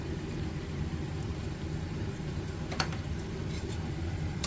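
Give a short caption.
Squash and potato pieces frying and being stirred with a spatula in a steel kadhai, over a steady hum.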